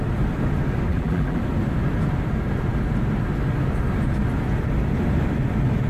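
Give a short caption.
Steady low rumble of tyre and engine noise heard from inside a car's cabin while it cruises along a highway.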